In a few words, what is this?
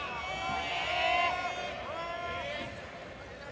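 shouting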